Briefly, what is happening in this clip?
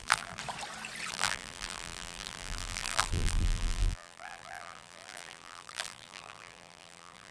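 Hands swishing and lifting leafy greens in a metal basin of water: irregular sloshing and splashing.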